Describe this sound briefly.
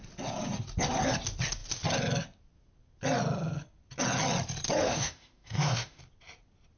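A small dog play-growling in repeated bursts with short pauses between them.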